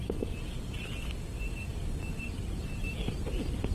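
A single sharp crack of a cricket bat striking a hard tennis ball about a third of a second in, followed by a fainter click. Faint high chirping runs underneath.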